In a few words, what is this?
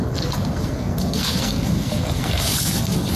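fish splash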